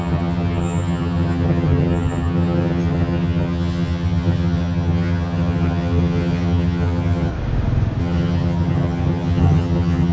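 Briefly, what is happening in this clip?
Steady road noise and engine rumble of a car driving through city traffic, with a deep even rumble and no sudden events.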